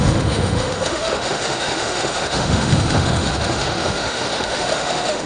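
Domestic sewing machine stitching a row with a twin needle: a steady motor whine with the rattle of the needle mechanism, speeding up about a second in and stopping near the end.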